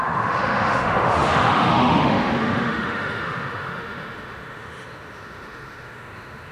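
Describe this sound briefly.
A passing vehicle.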